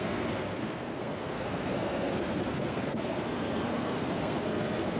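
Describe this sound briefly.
Fast-flowing creek water rushing steadily.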